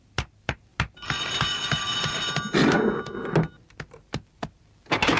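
An electric doorbell ringing loudly for about two seconds over steady ticking at about three ticks a second, then a quick run of knocks near the end.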